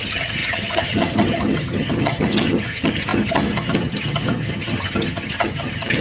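Kitchen faucet running into a stainless steel sink while the moka pot's upper chamber is scrubbed under the stream with a scouring sponge, giving a steady splash of water with many small irregular scrubbing and knocking sounds.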